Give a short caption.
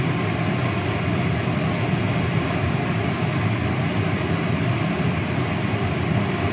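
Steady hiss and rumble of a wok of stir-fried water spinach cooking on a lit gas burner, with no separate knocks or clanks.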